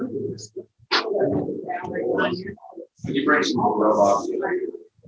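Indistinct conversation: muffled voices talking in several runs with short pauses, the words not clear.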